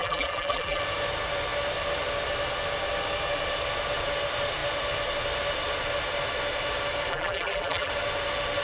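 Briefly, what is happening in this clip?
Rack-mount server cooling fans running at full speed just after power-on, led by the disk shelf's stock fans, which are the loudest in the rack. A loud, steady whir with several steady whining tones on top.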